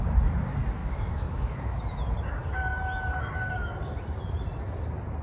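A rooster crowing once, faintly, a bit after two seconds in: one held, level-pitched call about a second long. A steady low wind rumble on the microphone runs underneath.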